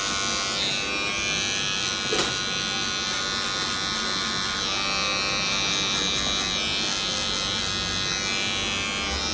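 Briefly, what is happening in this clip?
Small cordless pet clipper buzzing steadily as it trims the fur between a cat's paw pads.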